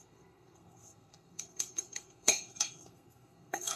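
Metal pan clinking and scraping against a stainless steel plate as powdered sugar is tipped and tapped out of it. The taps start about one and a half seconds in, come as a scattering of sharp clicks, and are loudest about halfway through.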